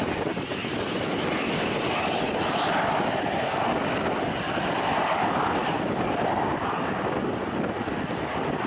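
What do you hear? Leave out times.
Small twin-engine business jet on its takeoff roll, engines at takeoff power.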